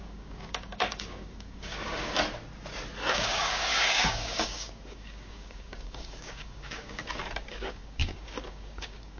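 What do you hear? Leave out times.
Cardboard gatefold record sleeve being handled, shifted and slid on a wooden table. There are a few sharp taps.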